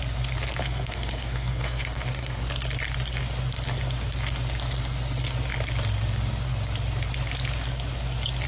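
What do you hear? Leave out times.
Light crackling and sizzling from hot cookware over a steady low hum, with soft wet squishes as thick cheese sauce is poured onto cooked shell pasta in the pot.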